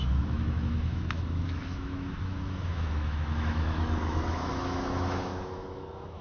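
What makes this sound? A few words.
vehicle engine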